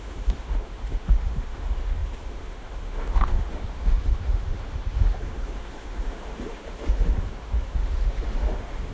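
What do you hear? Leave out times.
Shallow river running over stony riffles, a steady rush of water.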